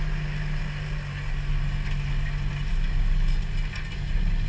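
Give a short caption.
John Deere 6120 tractor engine running steadily under load while pulling a three-furrow plough, with a low wind rumble over it.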